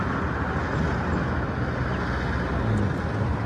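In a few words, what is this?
jet engine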